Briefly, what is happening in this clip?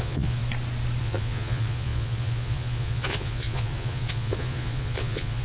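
A few faint clicks and light taps from handling a sheet of clear photopolymer stamps in its plastic packet, over a steady low hum.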